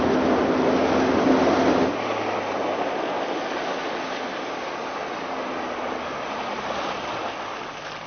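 Small aluminum motorboat under outboard power: a steady motor hum under loud rushing water and wind. About two seconds in it drops abruptly to a quieter wash of water and motor that fades away as the boat slows.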